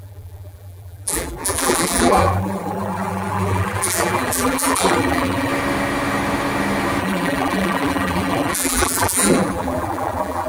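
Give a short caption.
Relays and contactors in a 1970s Express Lifts controller clicking in quick clusters as the lift starts, passes floors and stops.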